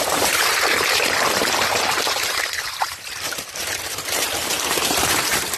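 Water pouring out of a tipped plastic fish bag into a pond, splashing as it runs in. The flow eases about two and a half seconds in and pours strongly again near the end.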